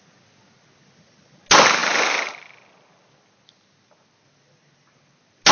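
Two shots from a 9mm Glock pistol, about four seconds apart, each followed by a short echo that fades away.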